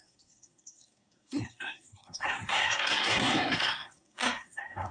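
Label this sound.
water tap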